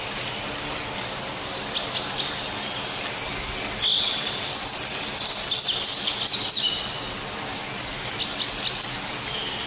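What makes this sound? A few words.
bird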